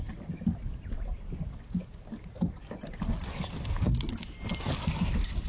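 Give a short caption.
Water slapping against the hull of a small moored fishing boat, with irregular low knocks over a low rumble.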